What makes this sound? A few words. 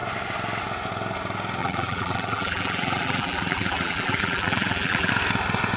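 lawn mower engine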